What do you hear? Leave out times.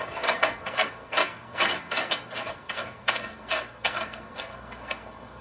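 A ratchet clicking in short, irregular strokes as a nut is run back onto the front coilover's mount.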